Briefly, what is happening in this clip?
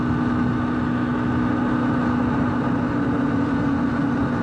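Lifan X-Plore 200 enduro's single-cylinder four-stroke engine running steadily at highway cruising speed, with wind rushing past.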